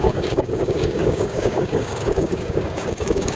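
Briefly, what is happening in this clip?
Open-roofed safari vehicle driving on a dirt track.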